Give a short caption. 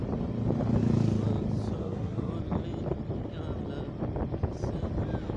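Motorcycle riding along a road.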